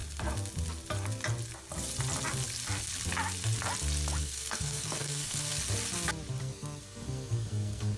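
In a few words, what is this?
frying food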